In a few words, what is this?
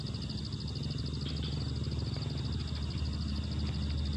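insects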